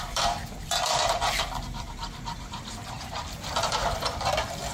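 A large black pan being washed with water: splashing and handling of the pan, with two sharp knocks about half a second and a second in, followed by a quieter stretch of rubbing and sloshing.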